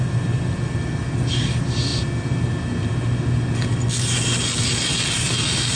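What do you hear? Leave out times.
Adhesive tape pulled off its roll across a floor.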